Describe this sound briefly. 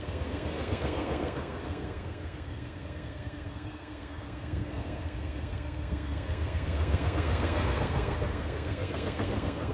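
BNSF freight train's open-top hopper cars rolling past close by.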